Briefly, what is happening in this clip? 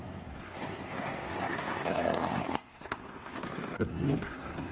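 Skateboard wheels rolling over concrete skatepark ramps, with sharp clacks and knocks of the board hitting the ground and ramp edges now and then.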